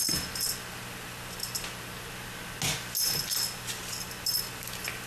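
Cat toy jingling in short bursts as kittens bat at it, three times, with a sharp knock about two and a half seconds in, over a steady low hum.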